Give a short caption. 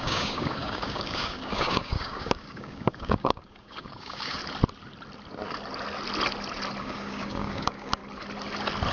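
Water splashing and rushing against the hull of a small sailboat under way.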